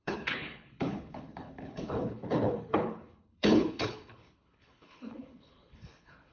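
A run of knocks and thumps on a pool table as a kitten bats at billiard balls, each one fading quickly. The loudest comes near three and a half seconds in, then only a few faint taps.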